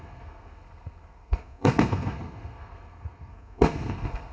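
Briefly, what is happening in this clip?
Aerial firework shells bursting.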